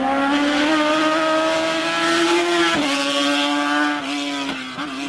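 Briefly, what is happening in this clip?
Hill-climb race car engines at hard throttle, revving up and dropping in pitch over and over as the drivers shift gears through the bends. Several cars follow one another with sudden breaks between them.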